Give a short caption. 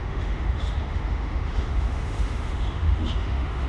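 Outdoor ambience: a steady low rumble.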